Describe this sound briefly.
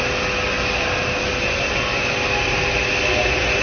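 Fanuc RoboDrill Alpha T10-C CNC vertical machining center running, a steady mechanical whine with a high tone and a lower tone over an even hum.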